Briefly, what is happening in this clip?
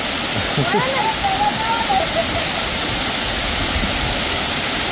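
A waterfall pouring onto rocks and a shallow pool: a steady, even rush of falling water. A few brief high voices break in over it now and then.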